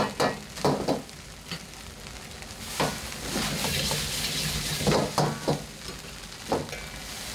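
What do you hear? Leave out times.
Fried rice stir-frying in a wok.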